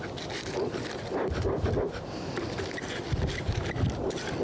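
Dry leaves and cardboard crinkling and crackling as they are stuffed and poked into the top of a lit bee smoker, with a few low whooshes of air.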